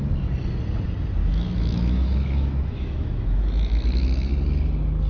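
Heavy diesel engine of a tandem-axle dump truck pulling away under power, its revs rising and falling several times as it works through the gears.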